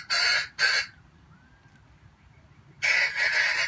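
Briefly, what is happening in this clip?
Junglefowl cackling.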